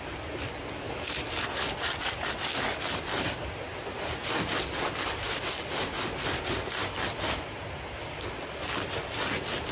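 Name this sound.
hand rubbing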